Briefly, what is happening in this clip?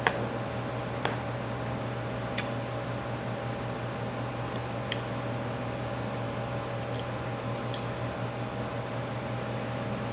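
Window-unit air conditioner running with a steady hum.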